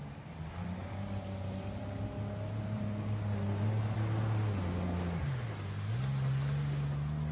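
Ford Ranger pickup's engine, breathing through a PVC snorkel, running hard as the truck ploughs through deep muddy water, with water splashing and washing around it. The engine note drops about five seconds in and then climbs again as the truck drives out of the water.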